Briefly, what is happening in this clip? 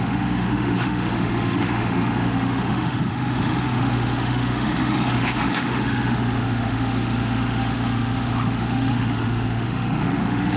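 Heavy diesel engine of earthmoving machinery running steadily with a low, even drone. A few short, sharp knocks stand out now and then.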